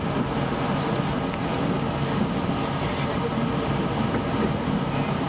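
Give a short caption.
NYC subway A train running along elevated track, heard from inside the front car.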